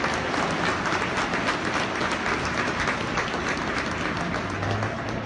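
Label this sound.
crowd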